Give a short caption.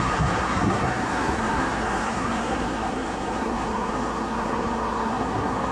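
Generator engine running with a steady, unchanging hum.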